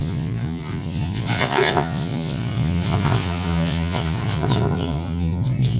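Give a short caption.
A low, steady engine drone runs throughout.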